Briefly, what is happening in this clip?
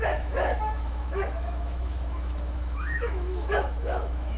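A dog barking and yipping in short, separate calls.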